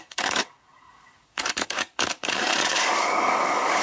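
Small acetylene flame from a homemade calcium carbide gas generator, fed through an IV-set tube, crackling and popping against a drink can. About halfway through a steady hiss starts as the flame burns into the can.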